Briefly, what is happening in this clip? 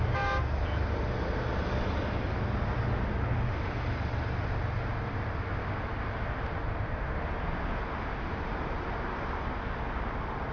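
Steady road traffic noise from passing vehicles.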